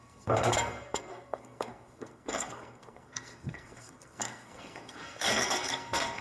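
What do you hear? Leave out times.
Steel dethatcher parts and hardware clinking and knocking as they are handled and fitted.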